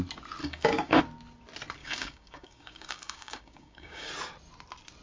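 Crisp-roasted pig's head (maskara ng baboy) being cut and pulled apart on aluminium foil: the crackling skin crunches and tears and the foil crinkles, and a piece of the crunchy nose is then chewed. The sharpest crunch comes about half a second in, followed by scattered smaller crackles.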